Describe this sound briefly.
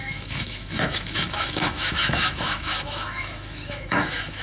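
A knife carving slices off a roast beef on a wooden cutting board: soft sawing strokes through the meat, with four sharp knocks as the blade strikes the board.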